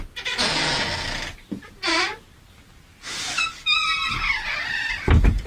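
Motorhome bathroom door squeaking on dry hinges as it swings, in wavering creaks that rise and fall in pitch: the hinges need oil. Near the end the door shuts with a thump.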